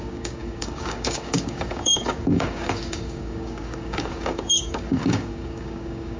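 Checkout barcode scanner beeping twice, about two and a half seconds apart, as cereal boxes are scanned. Each beep is followed by the knock and rattle of the box being handled. A steady low hum runs underneath.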